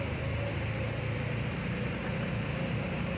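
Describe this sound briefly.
Side-by-side off-road vehicle's engine running while driving on a gravel road, with easing off and picking up again several times.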